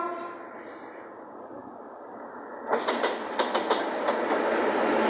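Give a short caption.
A short blast from the train's horn.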